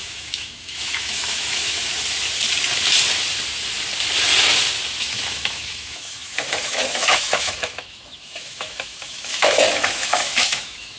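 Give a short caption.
Cut green bamboo poles dragged through leafy bamboo and dry leaf litter, their foliage rustling in swelling waves.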